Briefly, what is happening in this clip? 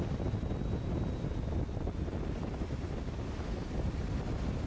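Wind buffeting the microphone over the rush of a ship's bow wave as it runs at speed through the sea: a steady, low-heavy rumble of noise.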